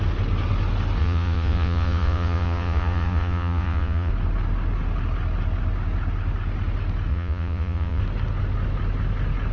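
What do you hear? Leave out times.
Steady road and engine drone inside a pickup truck's cab at highway speed.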